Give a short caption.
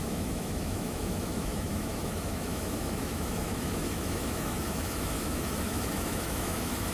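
Heavy ocean surf breaking and washing over a rocky shore: a steady roar of crashing waves and foam that swells and eases as the sets come in.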